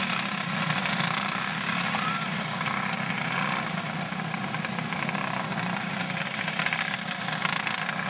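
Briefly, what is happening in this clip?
Several racing kart engines running at speed as sprint karts lap the track, their overlapping engine notes blending into one continuous, loud sound.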